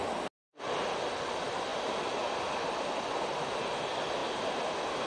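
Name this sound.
rushing noise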